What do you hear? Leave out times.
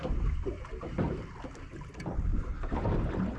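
Water lapping and slapping against the hull of a small drifting boat, with wind on the microphone.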